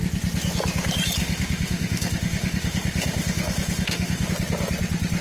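An engine idling with a steady, rapid chugging pulse and a few light clicks over it.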